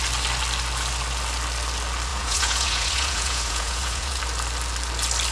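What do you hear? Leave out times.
Small stuffed pastries deep-frying in very hot fat in a small pan.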